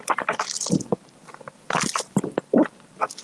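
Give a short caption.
A person chewing food.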